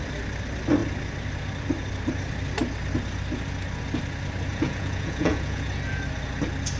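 Heavy machinery engine running steadily, a low hum, with scattered light knocks and clicks, while a passenger railcar is pulled slowly along the track.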